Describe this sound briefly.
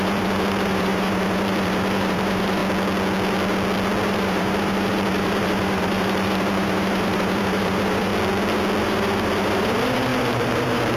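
An engine running at a steady speed, very loud.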